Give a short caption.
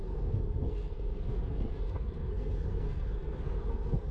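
Wind buffeting the microphone and road noise from a bicycle ride.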